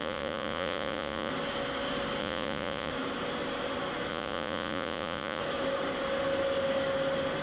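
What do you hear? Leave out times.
Double-spindle hydraulic-feed drilling machine running, its two twist drills cutting metal with a steady whine.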